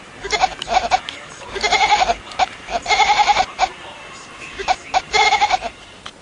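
Kitten giving a run of quavering, bleat-like cries, most of them short, with three longer ones a little over one and a half, three and a half and five and a half seconds in.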